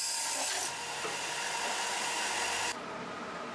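Benchtop belt and disc sander running while a 3D-printed plastic part is held against it and ground flat: a steady abrasive hiss over the motor's hum. It cuts off abruptly about two and a half seconds in, leaving faint room noise.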